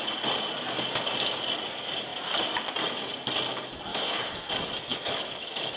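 Foosball table in play: rods sliding and spinning, with the ball and the figures on the rods clacking against each other and the table's walls in quick, irregular knocks.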